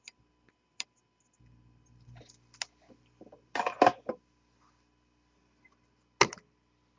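Light clicks and taps of small metal parts and tools being handled on a steel workbench, then a quick burst of loud clattering knocks about three and a half seconds in and one sharp knock a couple of seconds later.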